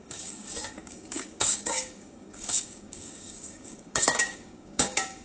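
A steel spoon clinking and scraping against a stainless steel tray and the rim of a metal pot as kaffir lime leaves are scooped up and tipped in: about seven short clinks, the sharpest two about four and five seconds in, one with a brief ring.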